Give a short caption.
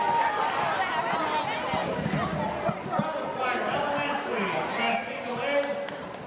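A crowd of teenagers talking at once, many overlapping voices close by with no single speaker clear.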